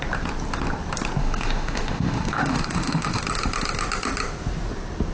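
A small wire whisk stirring melted gelatin and a scoop of cheesecake cream together in a glass mug, its tines clicking against the glass. The clicking quickens into a fast, even rattle about halfway through, then stops shortly before the end.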